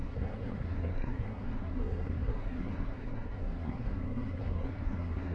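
Yamaha Ténéré 700's 689 cc parallel-twin engine running at a steady speed while the bike rides along, with no revving or gear changes.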